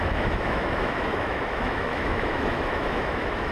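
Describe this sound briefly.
Whitewater rapids of a fast mountain river rushing steadily and loudly.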